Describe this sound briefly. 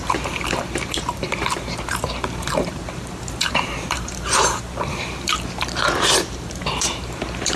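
Close-miked chewing of baked chicken, with frequent short wet smacks and clicks of the lips and mouth, and sucking sounds as sauce is licked off the fingers.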